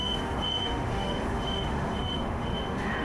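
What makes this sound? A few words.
train door beeper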